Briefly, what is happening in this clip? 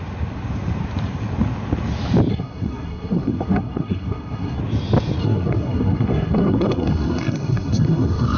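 A low rumble of vehicle and wind noise with scattered knocks.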